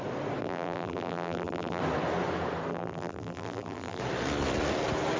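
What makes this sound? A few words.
racing karts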